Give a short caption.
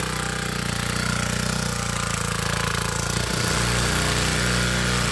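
Micojet diesel power tiller engine running steadily under load as its rotary tines churn wet soil, with a knocking diesel beat.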